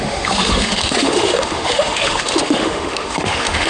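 Sea water splashing and sloshing as a tuna hanging from a rope is dunked and swished back and forth in the sea to wash it.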